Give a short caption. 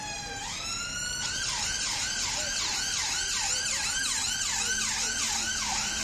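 Police car siren passing.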